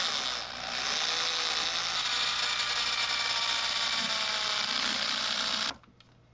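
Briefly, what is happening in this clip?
Handheld electric paddle mixer, drill-driven, whirring as it stirs thick red chili-paste marinade in a plastic tub.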